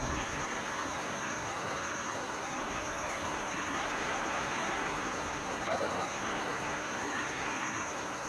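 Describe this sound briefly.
Steady high-pitched insect trill over a faint low hum and background haze.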